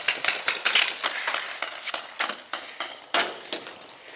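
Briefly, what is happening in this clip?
Paintball markers firing.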